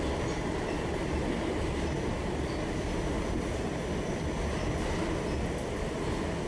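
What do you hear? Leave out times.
New York City subway train running along the track, heard from inside the car: a steady, loud rumble of wheels on the rails.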